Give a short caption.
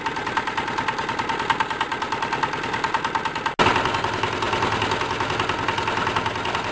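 Tuber washing machine running: its drive engine and turning perforated stainless-steel drum with rotary brushes make a steady mechanical din, and water sprays over the tubers.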